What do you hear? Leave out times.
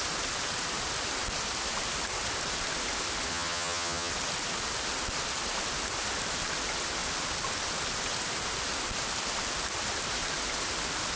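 Steady rain, an even hiss of many fine drops that holds constant throughout.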